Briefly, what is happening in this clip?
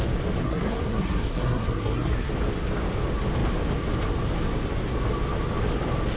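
Steady low road and engine rumble inside a truck cab cruising at motorway speed, with a faint steady whine above it.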